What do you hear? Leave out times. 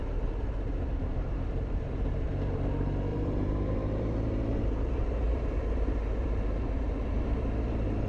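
Triumph Tiger Explorer 1200's three-cylinder engine running under way, with a low rumble.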